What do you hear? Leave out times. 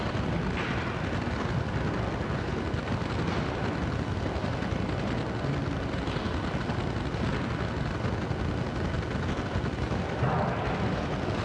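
Steady low rumbling noise with a few faint knocks and shuffles scattered through it.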